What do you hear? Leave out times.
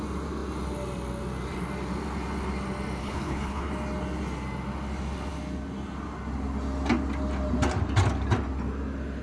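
XCMG XE135B hydraulic excavator running steadily under load as it digs and lifts a bucket of soil.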